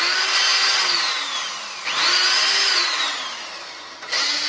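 Cordless drill running into plywood, three runs of its motor whine: the first two each hold steady for a moment, then wind down in pitch as the trigger eases off, and the third starts near the end.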